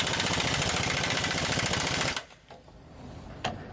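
A 1-inch-drive impact wrench with a 1⅛-inch socket hammers rapidly on an extremely tight axle U-bolt nut to loosen it, for about two and a half seconds, then stops abruptly. A few light clicks follow near the end.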